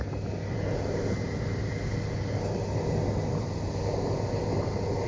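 Mercury 100 hp four-stroke outboard, a 2.1-litre four-cylinder, running steadily at cruise of about 4,700 rpm and 30 mph, over a constant rush of wind and water.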